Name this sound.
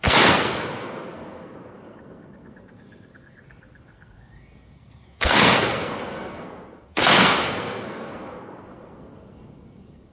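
rifle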